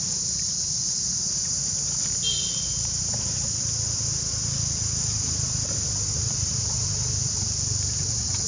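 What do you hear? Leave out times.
Steady, high-pitched insect chorus droning without a break, with a low rumble underneath and a few faint clicks and rustles.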